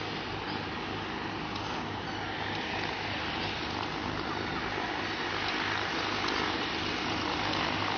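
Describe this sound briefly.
Piaggio P.180 Avanti's twin pusher turboprops running as it taxis.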